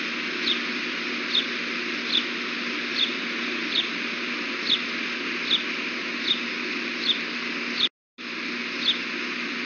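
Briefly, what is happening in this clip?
Osprey chirping.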